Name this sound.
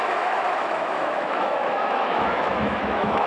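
crowd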